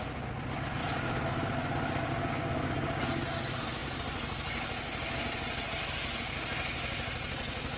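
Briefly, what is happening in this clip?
Engine-driven homemade circular saw bench running steadily, its blade ripping weru wood boards lengthwise. The engine drone stays constant, while a higher cutting hiss comes and goes as boards pass through the blade, with short spells of the blade spinning free between passes.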